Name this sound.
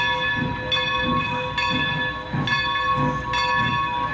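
locomotive bell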